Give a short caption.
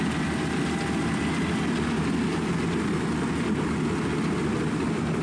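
Yanmar rice combine harvester's diesel engine and threshing machinery running steadily under load while it cuts rice.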